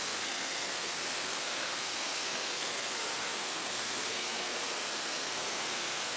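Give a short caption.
Steady hiss of FM static from a software-defined radio receiving the 10-metre band with no usable signal in its passband. It is the unsquelched noise of the FM demodulator between stations.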